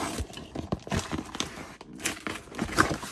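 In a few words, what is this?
box cutter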